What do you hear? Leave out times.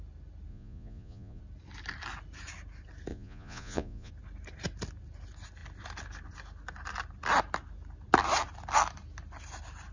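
Handling of a zippered hard-shell microphone case: scattered clicks and rustling as the Samson Go Mic is set into it.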